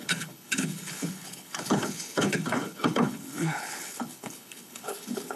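Scattered metallic clicks and knocks as a steering knuckle with a new front hub bearing is worked back over the CV axle shaft by hand.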